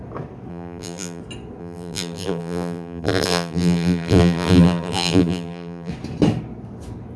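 Metal clinking and clattering as the finned anode of a dismantled microwave-oven magnetron and steel hand tools such as pliers are handled and set down on a table. It is a run of sharp clinks, loudest and busiest in the middle.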